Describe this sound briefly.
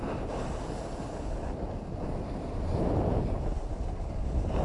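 Skis sliding and scraping over packed piste snow, with wind rushing past the microphone.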